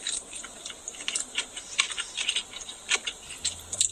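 A person biting into and chewing a mouthful of burger: a run of short, irregular mouth clicks and smacks.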